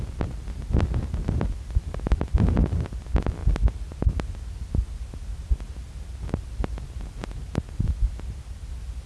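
Irregular soft thumps and sharp clicks, typical of a handheld phone microphone being handled, with a low rumble underneath.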